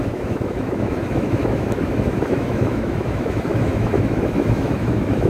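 Steady rumble and road noise of a moving road vehicle, with wind buffeting the microphone.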